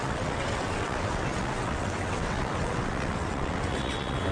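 Steady city ambience: a continuous hum of distant traffic and the murmur of people, with a brief high thin tone about three and a half seconds in.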